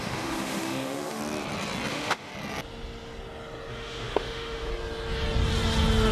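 Engine of a radio-controlled model warbird in flight, a steady drone that wavers slightly in pitch. A sharp click about two seconds in, where the sound cuts to another pass; the engine then grows louder and sinks slowly in pitch toward the end as the plane passes.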